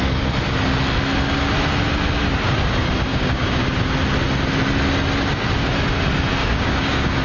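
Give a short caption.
Sport motorcycle's engine running at a steady road speed, its pitch shifting slightly now and then, under a dense rush of wind and road noise on a fairing-mounted camera's microphone.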